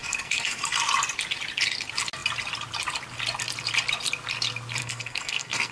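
Antifreeze pouring from a plastic jug into a funnel, with irregular splashing and gurgling as the engine's cooling system is refilled.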